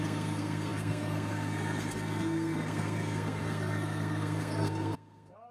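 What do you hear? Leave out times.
Automatic tomato transplanter running.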